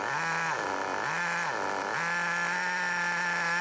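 SH .18 nitro engine of a 1/8 HSP Camper RC buggy, freshly restarted during its break-in, revved up and back in three short throttle blips. The last rise is held for about two seconds before the revs drop right at the end.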